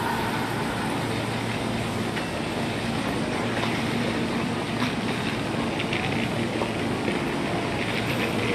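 JR West 225 series electric train standing at the platform with a steady low hum, then starting to pull away near the end, when a higher sound joins in.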